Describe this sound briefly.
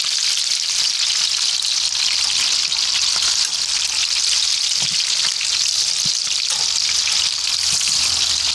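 Sliced steak frying in hot clarified butter in a stainless steel pan over charcoal, a steady sizzle, with a few light clicks as tongs turn the pieces.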